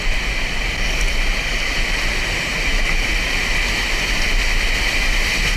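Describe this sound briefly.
Rushing whitewater of a high-water river rapid heard from a raft.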